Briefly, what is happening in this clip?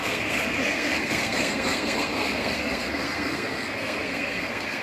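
Cars of an intermodal freight train, double-stack container cars and trailer flats, rolling past at speed: a steady rumble of steel wheels on rail with clattering over the joints.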